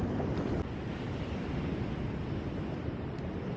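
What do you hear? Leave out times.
Ocean surf rushing and foaming over shoreline rocks, with wind on the microphone.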